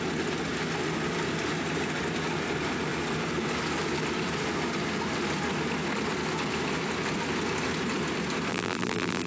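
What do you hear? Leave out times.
Yanmar rice combine harvester's diesel engine and threshing machinery running steadily under load while it cuts rice.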